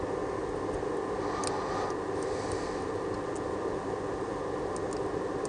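Steady machine hum holding several even tones, with a few faint light ticks scattered through it.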